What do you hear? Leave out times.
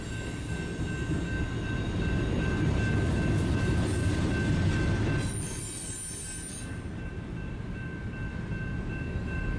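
Norfolk Southern double-stack container train rolling past close by: a steady rumble of wheels on the rails, with a sustained wheel squeal.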